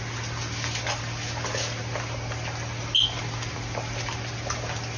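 Pork skin chicharron deep-frying in hot oil, with scattered small crackles and pops over a steady low hum. One sharp metallic clink about three seconds in.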